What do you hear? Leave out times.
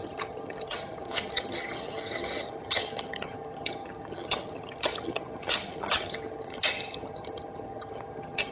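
Close-miked mouth sounds of a man eating rice and fish curry: wet chewing with a string of sharp lip smacks and clicks.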